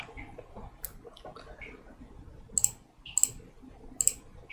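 Several faint, sharp computer mouse clicks spread over a few seconds, irregularly spaced.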